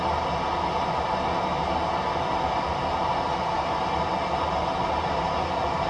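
Steady hiss with a low hum inside a car cabin, from the car's idling engine and ventilation fan.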